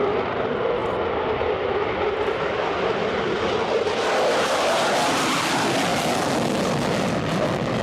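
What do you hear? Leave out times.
Eurofighter Typhoon's twin EJ200 turbofans in afterburner on takeoff and climb-out.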